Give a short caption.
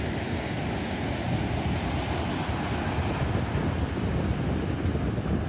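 Surf breaking and washing up a sandy beach, a steady rush without let-up, mixed with wind noise on the microphone.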